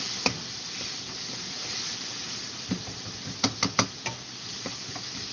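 Sliced onions and carrot stir-frying in a nonstick pan over high heat, sizzling steadily as a spatula turns them. The spatula knocks sharply against the pan now and then, loudest in three quick taps about three and a half seconds in.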